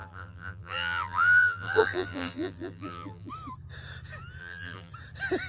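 A child's high-pitched wordless squeals and gasps, with quick runs of short falling yelps about two seconds in and again near the end.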